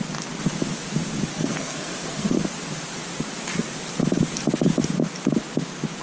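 Domestic cat purring close up: a low, rapidly pulsing rumble that comes and goes, strongest from about four to five and a half seconds in.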